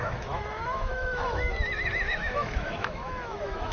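A horse whinnying with a high, quavering call about two seconds in, over the steady chatter of a crowd's voices.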